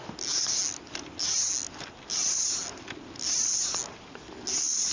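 Fly reel's click-and-pawl drag buzzing as line is pulled off it in five arm-length pulls, about one a second.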